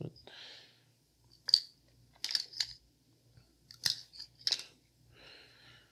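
Folding knives being handled and lifted off a wooden table: about five short, sharp clicks and knocks spread over a few seconds, with soft rustling between them.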